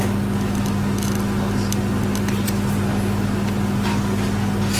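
Steady low hum, with faint scattered clicks and scrapes from a thin metal pry blade working under the glued back glass of a Samsung Galaxy A5 smartphone.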